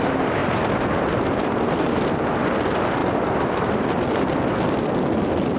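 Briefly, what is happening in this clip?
Snowmobile engine running while under way, mixed with wind buffeting the microphone.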